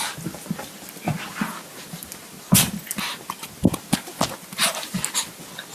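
Yorkshire terrier puppies moving about, with faint scuffling and small noises, and three sharp knocks in the second half.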